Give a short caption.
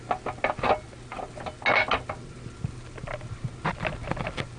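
Scattered clicks and light knocks of heavy diecast metal toy construction vehicles being handled.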